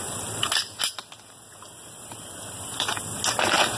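Two pistol shots, sharp cracks about a third of a second apart, a little under a second in. A few quieter knocks and scuffs follow near the end.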